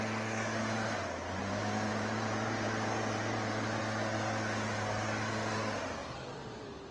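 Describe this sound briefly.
Small engine of a motorized backpack disinfectant sprayer running at high speed.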